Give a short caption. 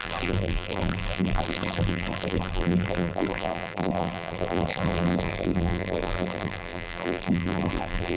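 Small boat drifting at sea: wind buffeting the microphone and water slapping against the hull, with scattered knocks.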